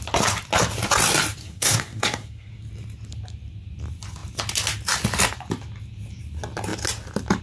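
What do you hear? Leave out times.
A dog tearing and shredding cardboard with its teeth, in irregular rips and crinkles with short pauses between.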